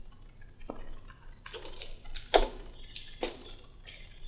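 Handling noises: three sharp light knocks or taps spread over the few seconds, with soft rustling between them.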